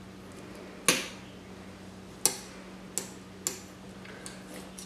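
Knife blade clicking against a granite countertop while slicing deer heart: several sharp clicks, the loudest a little over half a second in, over a low steady hum.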